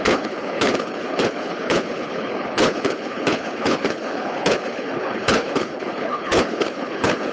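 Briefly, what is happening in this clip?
Fireworks display.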